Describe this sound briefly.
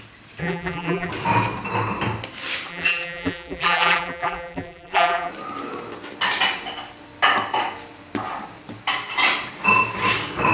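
A kitchen knife clicking and scraping against a marble worktop as bread dough is cut into portions, with the dough pieces set down on the stone; irregular clicks and short scrapes.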